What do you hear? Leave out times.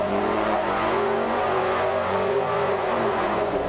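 Oval-port 496-cubic-inch big-block Chevrolet V8 with a hydraulic roller cam and a four-barrel carburettor, making a dyno pull under load.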